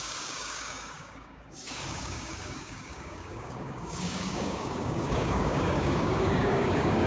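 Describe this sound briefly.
New York City subway train in the station.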